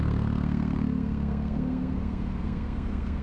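Cars driving slowly past at close range, their engines running with a steady hum that eases off near the end.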